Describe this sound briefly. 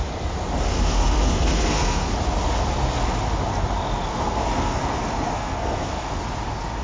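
Elevated LRT Line 1 train passing on the viaduct overhead.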